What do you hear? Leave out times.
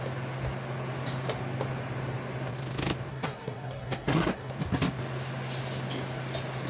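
A screwdriver clicking and scraping on the small screws of a chrome reverse-light bezel as they are undone, with the metal bezel and lamp housing handled on cardboard.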